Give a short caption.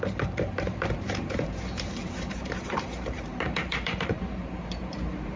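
Metal spoon clicking and scraping against a plastic mixing bowl while stirring a spice mix.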